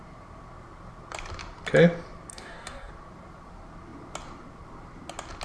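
Scattered sharp clicks of computer keys and mouse buttons, with a quick run of clicks near the end, over a steady low hiss.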